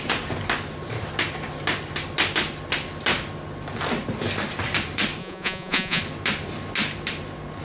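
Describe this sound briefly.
Chalk tapping and scraping on a blackboard as words are written: an irregular run of short, sharp clicks and scratches.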